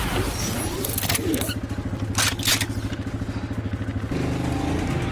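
ATV engine idling with an even low pulse. A few sharp clicks and clacks come in the middle as a bolt-action Nerf blaster is handled, and the engine pattern changes about four seconds in.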